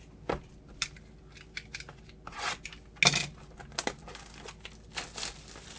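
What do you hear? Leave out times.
Packaging on a trading card box being torn open and crinkled, with a few light knocks and clicks as the box is handled.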